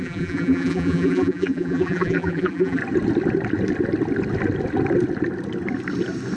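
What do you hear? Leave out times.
Steady underwater gurgling and bubbling with many faint ticks: water noise and a scuba diver's exhaled regulator bubbles, heard underwater.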